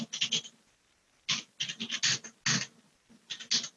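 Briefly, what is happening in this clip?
Typing on a computer keyboard: short irregular clicks of keystrokes in small clusters, with brief pauses between them.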